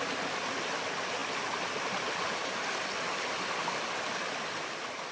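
Forest stream with small waterfalls, water rushing and splashing steadily over rocks, growing a little quieter near the end.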